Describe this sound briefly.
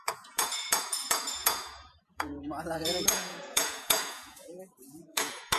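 Repeated metal-on-metal hammer blows on a steel rod held against a timing gear of a Kirloskar 4R-1040 four-cylinder engine's gear train, driving the gear into position. Each blow rings brightly.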